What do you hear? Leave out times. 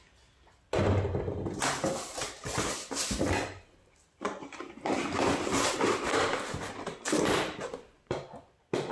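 Cardboard packaging scraping and rustling, with irregular knocks and clicks, as an RC car is worked out of its cardboard box insert and set down on a table.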